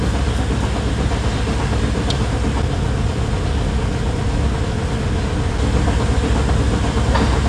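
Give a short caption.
Milking-parlour machinery running steadily: the vacuum system and pulsing milking units of a dairy parlour, a constant hum and hiss.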